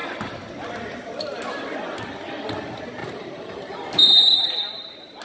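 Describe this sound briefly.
Basketball game in a gym: the ball bouncing on the court amid crowd voices.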